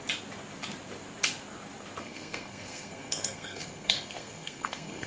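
Someone eating rice by hand from a steel plate: a few sharp, irregular clicks and smacks, loudest about one and a half seconds in and again about four seconds in.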